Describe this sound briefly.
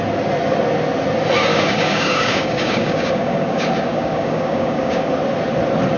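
Deutsche Bahn Intercity carriage running along the line, heard from inside the passenger compartment: a steady rumble of wheels on rail with a constant hum.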